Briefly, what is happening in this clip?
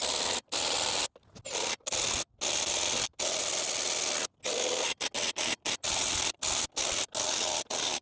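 Cordless impact driver with a socket adapter running lug nuts onto a semi truck's front wheel studs, loud and in many separate bursts.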